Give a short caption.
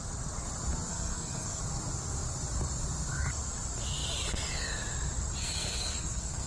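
Steady high-pitched insect drone, crickets or the like, over a low rumble.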